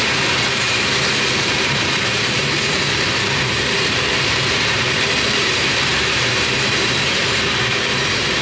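Covered hopper cars of a freight train rolling by, a steady, loud noise of steel wheels running on the rails.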